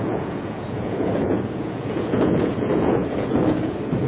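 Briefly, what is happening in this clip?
Running noise heard inside a moving Narita Express train: a steady low rumble of wheels on track, with several short louder thumps.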